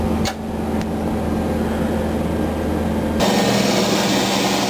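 727 HF radio antenna tuning unit running its tuning cycle: a steady electrical hum with a held tone and a single click about half a second in. About three and a half seconds in it gives way to a louder, steady hiss with a low hum under it as the aerial is tuned.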